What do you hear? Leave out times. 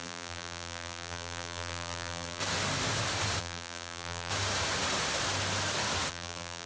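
Fountain water splashing in a steady rush: jets falling into a pool and water pouring over the rim of a large basin.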